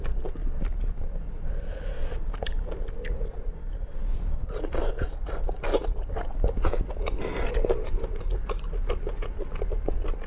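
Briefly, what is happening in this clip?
Close-miked eating: biting into and chewing roast chicken, with wet mouth sounds and the crispy skin crunching in a steady run of small clicks. A constant low hum runs underneath.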